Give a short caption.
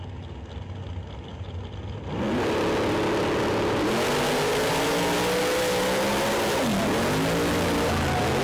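Drag racing cars idle at the starting line with a low rumble.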